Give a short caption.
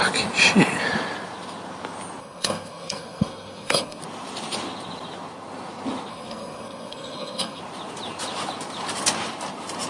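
Handling noise from a phone held close to the microphone: a few sharp knocks and rustles.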